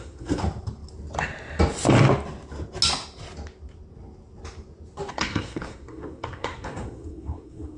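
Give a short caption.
Irregular clicks, knocks and rattles of a screwdriver and hands working the plastic housing and handle parts of a Stihl MS-250 chainsaw being taken apart.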